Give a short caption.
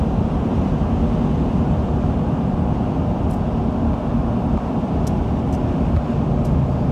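Steady road noise heard inside a car's cabin while driving on a highway: a low hum of tyres and engine, with a few faint ticks.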